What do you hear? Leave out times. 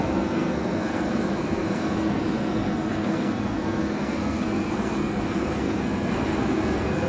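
Large CNC drilling and tapping center running.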